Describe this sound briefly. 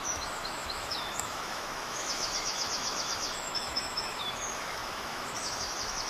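A songbird singing in a woodland, a series of rapid high trills and chirps, over a steady background hiss.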